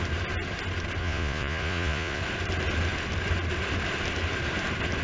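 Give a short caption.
Wind rushing over the microphone and tyres rumbling on asphalt during a fast road-bike descent.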